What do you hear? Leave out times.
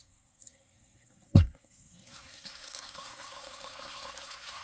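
Water poured from a kettle into metal pots, splashing onto dry rice and later onto yellow split peas. Between the pours comes a run of sharp knocks, and a single loudest knock falls shortly before the last pour.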